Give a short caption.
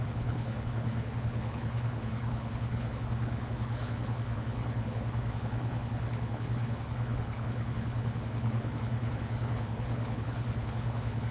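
Steady low machine hum, unchanging throughout, with a constant high-pitched buzz above it.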